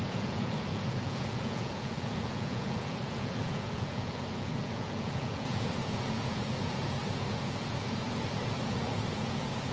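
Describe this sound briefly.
Rushing whitewater of a standing river surf wave.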